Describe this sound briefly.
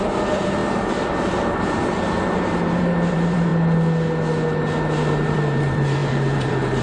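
AnsaldoBreda driverless metro train running through a tunnel with steady wheel and rail noise.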